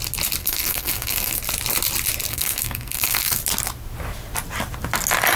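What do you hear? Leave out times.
Crinkling of a small plastic bag of Lego pieces being handled and opened.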